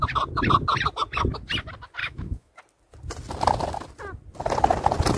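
Chukar partridge calling a rapid series of clucking notes, about six a second, for the first two seconds. After a short silent gap come bursts of noise.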